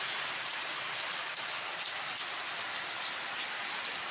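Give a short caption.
Steady rain falling: a continuous hiss with scattered ticks of drops hitting wet surfaces.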